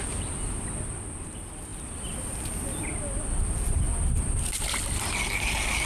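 Outdoor pond-side ambience: a low rumble on the phone microphone that swells about three and a half seconds in, a faint steady high drone that stops with a sharp click about four and a half seconds in, then a short buzzing insect call near the end.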